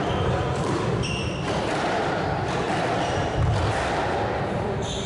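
Squash court sounds: court shoes squeak briefly on the wooden floor a few times, over a steady murmur from the spectators in the hall.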